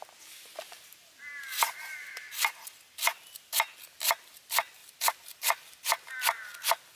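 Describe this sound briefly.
Chef's knife slicing a red onion on a wooden cutting board.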